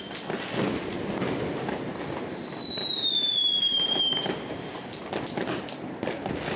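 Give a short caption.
Many fireworks and firecrackers going off at once in a continuous din of bangs and crackling.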